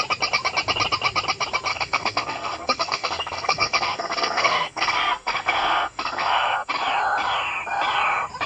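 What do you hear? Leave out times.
White-breasted waterhen (ruak-ruak) calling.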